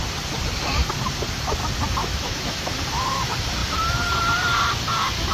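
Flock of backyard hens clucking while they feed, the calls coming thicker from about halfway through, with a few longer drawn-out calls near the end, over a steady low rumble.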